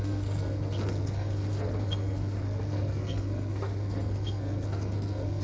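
Tumble dryer running with a steady hum and a faint tick about once a second as the drum turns, drying a load of soggy banknotes.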